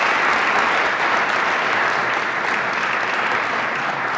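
Lecture audience applauding steadily, easing off a little toward the end.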